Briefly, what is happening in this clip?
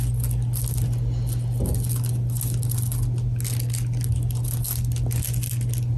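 Scratchy crackling and rustling as a colorpoint British Longhair kitten bats at a feather wand toy and claws at a fabric blanket. Many short, scattered scratches.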